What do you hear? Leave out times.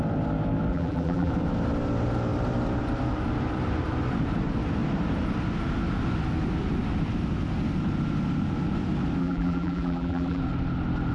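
Ducati Panigale 899's Superquadro L-twin engine running under way.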